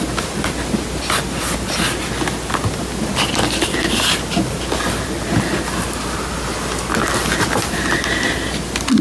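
Fingers pressing and rubbing clear stamps onto cardstock in a stamping platform: faint scattered taps and light rubbing, with a voice starting near the end.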